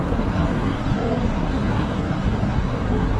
Cologne main station, main square night ambience
(Sony PCM D50, internal mics)